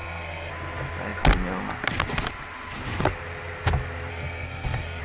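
Mouse clicks and knocks at the computer desk picked up by the microphone: five sharp clicks in about two and a half seconds, the first the loudest, over a steady low electrical hum.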